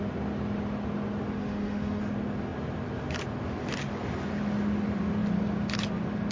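The MV Salish Orca ferry's engines hum steadily at the berth over the wash of water. Two pairs of sharp clacks sound, the clacks in each pair about half a second apart, the first pair near the middle and the second near the end.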